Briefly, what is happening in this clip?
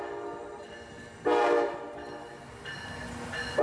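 Horn of an Amtrak ACS-64 electric locomotive passing at speed.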